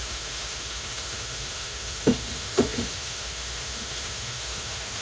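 Squid pieces frying in oil in a frying pan: a steady sizzle, with two brief louder sounds about halfway through, half a second apart.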